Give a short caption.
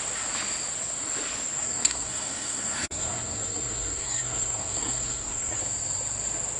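Insects calling outdoors.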